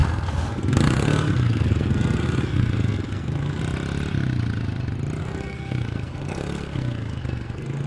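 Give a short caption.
Small dirt bike engine running as the bike pulls away in first gear and rides slowly off, growing fainter.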